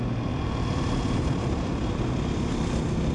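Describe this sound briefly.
Beta 500RR single-cylinder four-stroke dirt bike engine running at a steady cruise on pavement, with wind rushing over the microphone.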